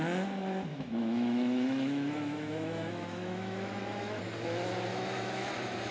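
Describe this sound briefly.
Rally car engines revving hard at full throttle, the note climbing steeply, dropping off sharply and climbing again several times as the drivers shift gear and lift off.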